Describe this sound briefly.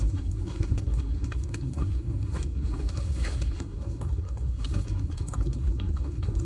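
Steady low hum of the Tesla Model X's climate system running in camping mode, with a faint constant tone in it, and light scattered tapping on top.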